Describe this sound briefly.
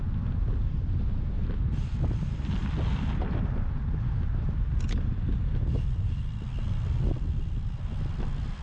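Wind buffeting the microphone over a steady low rumble, with scattered clicks and knocks, as from a cyclocross bike ridden over rough ground.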